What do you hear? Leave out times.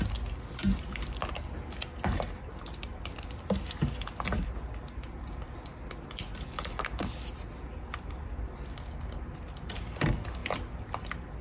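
A silicone spoon stirring thick lentil curry in a stainless steel Instant Pot inner pot, making irregular clicks and knocks against the pot, a few of them louder.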